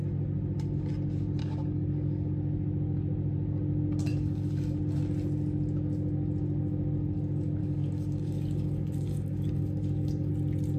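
Steady electrical hum of a kitchen appliance. Over it come light clinks of dishes and the rustle of cabbage leaves being handled, most noticeable about four seconds in and again near the end.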